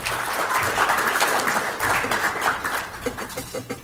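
Audience applauding, a dense patter of clapping that fades out after about three seconds.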